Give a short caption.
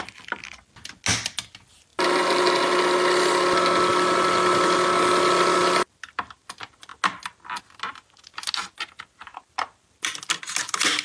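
Hard plastic toy parts being handled, tapped and snapped together in a string of sharp clicks and light rustles.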